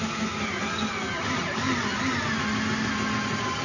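Black+Decker cordless drill running steadily as it drills a pilot hole through drywall into a wood stud, its motor pitch wavering slightly under load.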